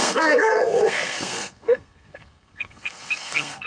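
A horse blowing a loud, breathy snort, with a short whining cry over it. Quieter breathy blowing follows near the end.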